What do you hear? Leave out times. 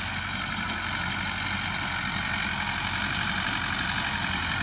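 Farm tractor engine running steadily as it pulls a rotary mower through the grass.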